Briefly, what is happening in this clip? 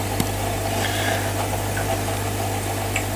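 Steady low electrical hum under a faint hiss.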